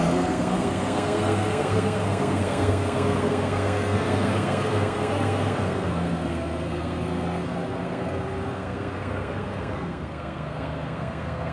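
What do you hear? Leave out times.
Fire ladder truck's Caterpillar C12 diesel engine idling.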